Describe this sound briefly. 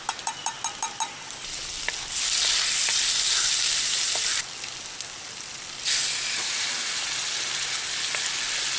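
Butter and meat sizzling in a hot frying pan on a canister gas stove, the sizzle coming and going in stretches.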